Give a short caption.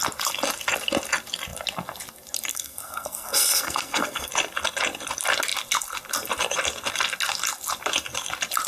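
Close-miked wet chewing and mouth sounds of a person eating steamed yellow stingray: sticky smacks and dense clicks, with a few brief louder bursts.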